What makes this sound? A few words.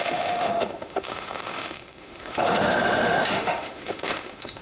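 sewing machine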